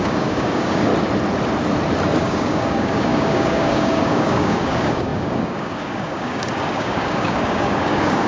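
A passing lake freighter: water gushing from its hull discharge outlets and splashing into the river, over a faint steady hum from the ship, with wind buffeting the microphone. The sound drops about halfway through and then builds again.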